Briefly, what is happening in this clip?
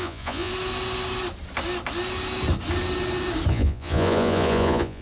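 Cordless drill driving screws into deck boards.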